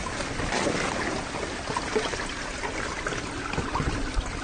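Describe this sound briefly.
Small stream of water trickling steadily, with a few brief sharp sounds over it.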